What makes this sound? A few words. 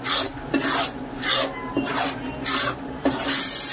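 spatula stirring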